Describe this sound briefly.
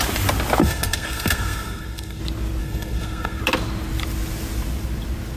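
A few sharp knocks and clicks with rustling inside a car cabin.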